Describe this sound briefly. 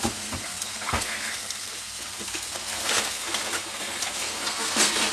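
Chicken breasts sizzling steadily in a hot cast-iron skillet.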